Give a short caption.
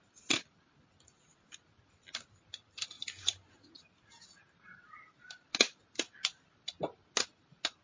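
Plastic clicks and clacks of a small phone-holder tripod being handled and adjusted: its spring phone clamp, tilting head and legs, in irregular sharp clicks.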